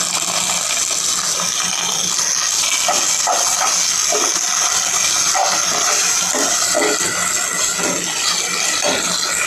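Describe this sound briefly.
Sliced onions and curry leaves sizzling in hot oil in a pot while a steel spoon stirs and scrapes them, with a few sharp knocks of the spoon against the pot.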